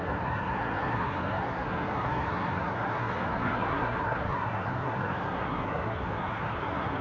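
Steady rumble of distant vehicle noise, swelling a little in the middle and easing off toward the end.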